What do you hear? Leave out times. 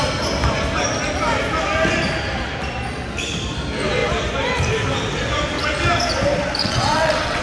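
Basketball being dribbled on a hardwood gym floor, with sharp bounces and short sneaker squeaks during play, and players and spectators calling out in a large echoing gym.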